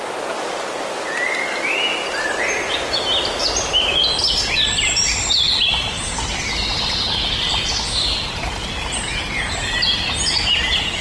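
Birds chirping: many short calls that rise and fall, overlapping, beginning about a second in, over a faint steady outdoor hiss.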